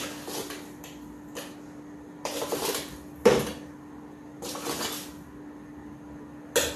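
Metal spoon scooping chocolate drink powder from a tin and tapping it off into a metal pot of milk: a series of short scrapes and clinks, the loudest about three and a half seconds in.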